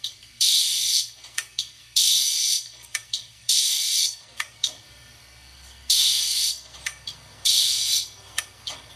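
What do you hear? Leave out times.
Foley Belsaw saw sharpener's grinding wheel grinding the teeth of a large circular shingle saw blade one after another.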